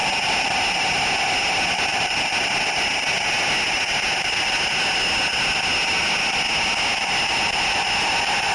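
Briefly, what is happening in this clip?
Model train running along the track, heard up close from a small camera riding on the train: a loud, steady mechanical whir with several high held whines from the drive and wheels.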